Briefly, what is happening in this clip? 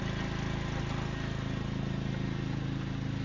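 Cub Cadet XT1 riding lawn mower engine running steadily as the mower drives away, easing slightly in loudness.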